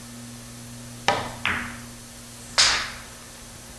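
Pool shot: the cue tip strikes the cue ball about a second in, hit with a lot of side spin, and the cue ball clicks into an object ball a moment later. A second sharp knock of the rolling ball follows about a second after that.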